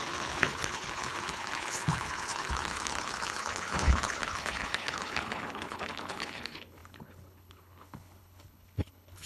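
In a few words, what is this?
lipstick tube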